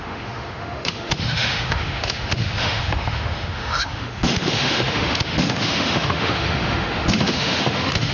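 Aerial fireworks shells launching and bursting in a string of sharp, irregularly spaced bangs, the loudest about four and a half seconds in, over a steady background din.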